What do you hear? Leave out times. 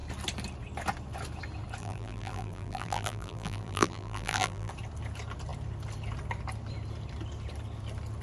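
Pit bull chewing a whole raw chicken.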